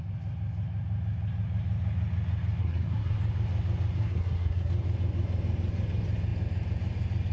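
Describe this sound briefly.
A single section of a 2TE10UT diesel locomotive with its two-stroke opposed-piston 10D100 diesel, hauling a departing passenger train.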